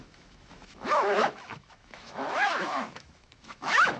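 A man's strained, rasping gasps, each with a groan that bends in pitch, three of them in a row, the last and loudest near the end.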